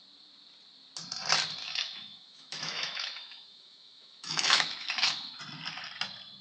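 Metal spatula stirring and scraping moringa leaves around a metal wok: three bouts of clattering and rustling, the last and longest about two seconds.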